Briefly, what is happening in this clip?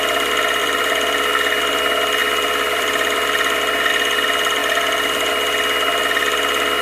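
Milling machine running as a roughing end mill cuts a flat into a large bolt.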